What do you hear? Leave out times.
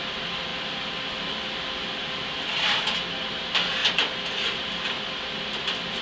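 Steady machine hum.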